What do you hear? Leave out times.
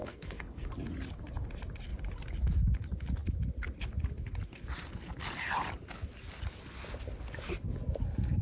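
Baby lamb sucking hard at a milk bottle's teat: quick wet clicking and smacking, gulping so eagerly it hardly pauses for breath.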